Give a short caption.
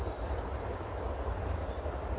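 Small birds chirping faintly, a few short high calls scattered through.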